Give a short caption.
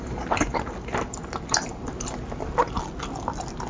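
Close-miked chewing of chewy mozzarella cheese-filled rice cakes (tteok): continual soft, sticky, wet mouth sounds with irregular small clicks.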